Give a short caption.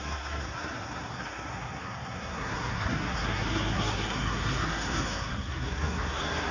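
Heavy truck's engine running steadily nearby.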